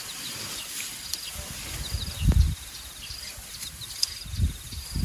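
African elephant calf feeding on tall grass: a few low thumps, the loudest about halfway through and two softer ones near the end. Short high insect trills repeat in the background.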